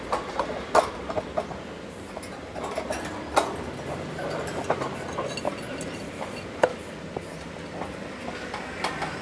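Sugar glider's claws clicking and tapping on the wire bars of its cage as it climbs: irregular light ticks with a few sharper knocks.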